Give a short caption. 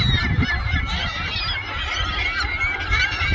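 A gull colony calling.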